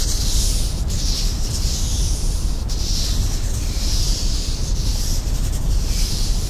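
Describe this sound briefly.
Hands rubbing skin on skin close to the microphone.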